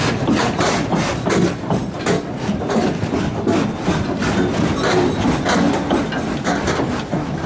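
Irregular clicks, knocks and rattling of hard objects in an office, a few each second.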